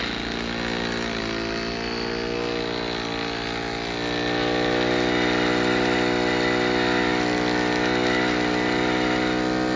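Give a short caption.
Small brass model steam engine (Microkosmos, 6 mm bore, rotary-valve steam distribution) running fast on live steam, a steady mechanical buzz.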